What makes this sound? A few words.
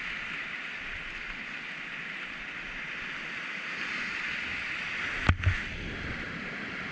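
river rapids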